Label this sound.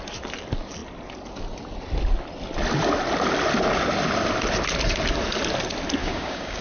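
waves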